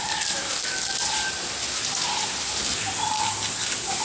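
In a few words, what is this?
bird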